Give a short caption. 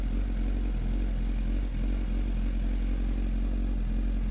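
Honda CBR sportbike engine idling steadily at a stop.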